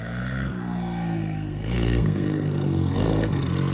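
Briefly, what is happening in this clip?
Small motorbike engine revving up again and again, getting louder as it comes closer.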